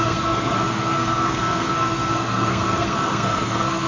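Old manual engine lathe running steadily at speed, its three-jaw chuck spinning free before the cut: an even motor and gear hum with a steady high whine on top.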